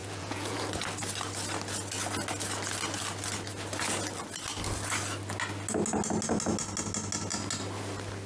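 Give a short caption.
Metal whisk stirring a thick quark and yogurt dip in a stainless steel bowl, scraping and clinking against the bowl's sides.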